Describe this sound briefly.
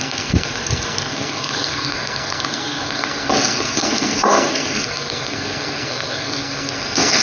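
Curry leaves and garlic sizzling in hot oil in a metal wok, with a metal spatula scraping and knocking against the pan now and then.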